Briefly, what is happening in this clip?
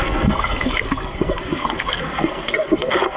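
Water heard through a GoPro's waterproof housing underwater: muffled sloshing and gurgling.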